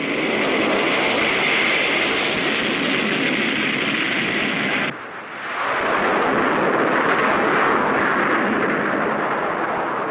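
Swept-wing jet bomber taking off with rocket assist (JATO): a loud, steady rushing roar of jet engines and takeoff rockets. It breaks off abruptly about four and a half seconds in, starts again half a second later, and begins to fade near the end.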